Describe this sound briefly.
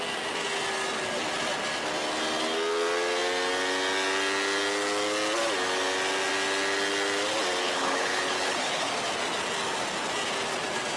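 Yamaha YZF-R1 RN22 crossplane inline-four under hard acceleration.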